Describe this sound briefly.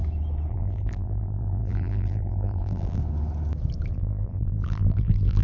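Kayak paddling: a double-bladed paddle dipping and pulling through lake water in uneven strokes, with splashes, drips and a few sharp knocks.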